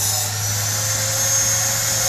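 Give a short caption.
Sport motorcycle engine running at a steady idle through an aftermarket Pro Liner slip-on racing exhaust, a constant, even drone with no revving.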